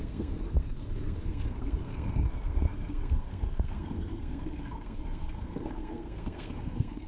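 Tap water running into a plastic tub, a steady splashing. Near the end water is poured from a mug over a wet dog's back.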